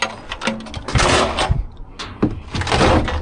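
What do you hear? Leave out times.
Scrap electrical parts and loose wire being handled and shifted in a bin: irregular clattering and rustling in a few short bursts, over a low rumble.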